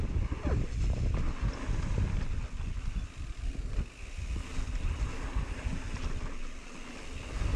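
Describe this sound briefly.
Wind buffeting the camera's microphone as a mountain bike rides a dirt trail, a steady low rumble with a few short knocks and rattles from the bike over the ground.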